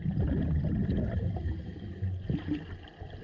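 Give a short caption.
Scuba diver breathing through a regulator underwater.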